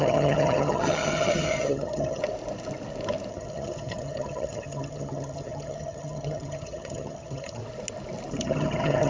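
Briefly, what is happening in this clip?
Scuba diver breathing through a regulator underwater.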